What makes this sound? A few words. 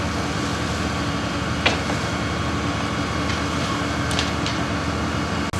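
fire engine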